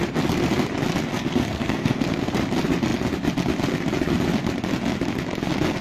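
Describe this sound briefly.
Dense fireworks barrage: a continuous loud rumble of overlapping bangs with crackling on top, with no pause between shots.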